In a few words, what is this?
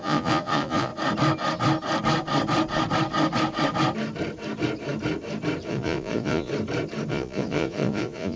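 woodworking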